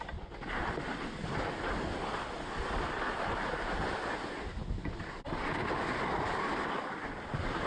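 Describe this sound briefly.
Skis hissing and scraping over spring snow, with wind buffeting the microphone.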